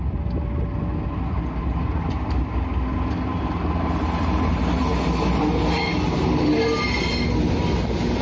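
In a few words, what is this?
train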